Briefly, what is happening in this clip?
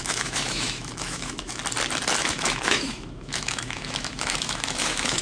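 Clear plastic packaging bag crinkling as it is handled and pulled back off a toy train set.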